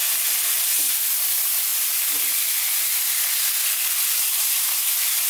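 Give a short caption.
Two beef steaks sizzling steadily in a hot grill pan in olive oil and melting butter with garlic cloves: a constant high hiss of frying.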